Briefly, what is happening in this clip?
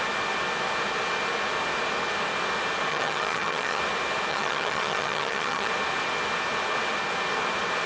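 Heating boiler burner running steadily: a constant rushing roar, with a thin steady high tone running through it.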